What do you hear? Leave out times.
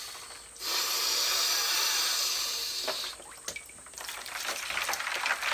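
Long hissing breaths in and out.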